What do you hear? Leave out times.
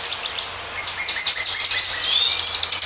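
Several small songbirds singing and calling together: a busy mix of chirps, short whistles and fast trills.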